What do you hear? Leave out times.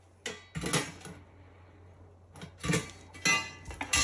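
Cordless drill drilling into the metal oven door frame.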